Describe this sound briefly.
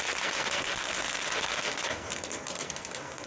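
Winda 'Dancing with Ghost' fountain firework burning: a steady hiss of spraying sparks.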